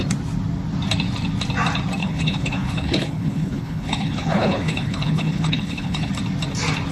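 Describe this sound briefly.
Zoyer ZY988 overlock (merrow) sewing machine running while stitching the edge of a mesh shoe upper.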